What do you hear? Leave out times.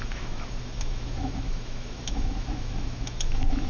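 A few scattered computer mouse clicks over a low steady hum.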